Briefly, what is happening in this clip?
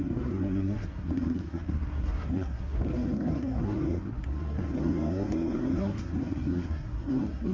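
Off-road dirt bike engine running hard under racing throttle, its note rising and falling as the rider gets on and off the gas, with a few brief let-offs. Heard close-up from the rider's onboard camera.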